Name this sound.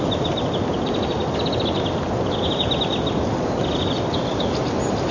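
animal calls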